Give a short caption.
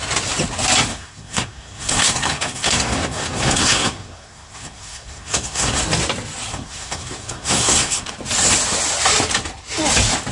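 Split bamboo slats rattling, scraping and knocking against a bamboo wall frame as they are pulled, woven in and fitted, in irregular bursts with a few sharp clacks.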